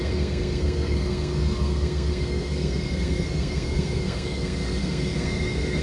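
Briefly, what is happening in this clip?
Airbus A321 jet engines idling as the airliner taxis in to the gate: a steady low rumble with a thin high whine, heard from inside a vehicle cab.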